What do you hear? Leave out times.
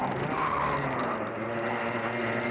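Easykart two-stroke kart engine heard onboard.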